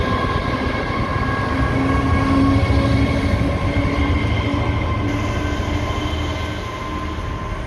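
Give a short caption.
Diesel freight train passing close by: a Class 66 locomotive and a string of tank wagons rumbling over the rails.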